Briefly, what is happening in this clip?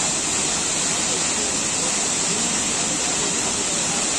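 Waterfall, its falling water making a steady, even rush that neither builds nor breaks.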